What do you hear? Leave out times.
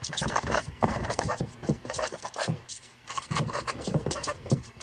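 Felt-tip marker writing on a paper note resting on a plastic jar lid: faint scratching in short, irregular strokes.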